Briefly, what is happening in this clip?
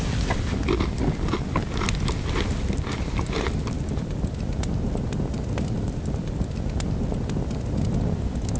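Campfire crackling, with scattered sharp pops over a low steady rumble.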